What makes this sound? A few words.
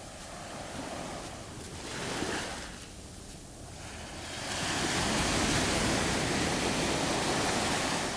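ocean surf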